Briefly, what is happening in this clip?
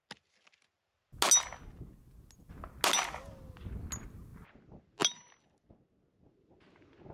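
Glock 30S compact .45 ACP pistol fired in a slow string of single shots, mixed with metallic clangs and rings of bullets striking steel and other targets.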